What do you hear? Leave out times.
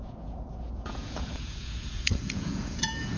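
A few sharp metallic clicks and one short ringing clink as a small metal wok is handled over a portable gas stove, over a low steady rumble.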